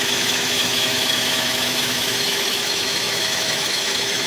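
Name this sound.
band saw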